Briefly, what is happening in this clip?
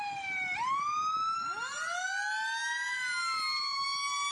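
Fire engine sirens wailing, slowly rising and falling in pitch.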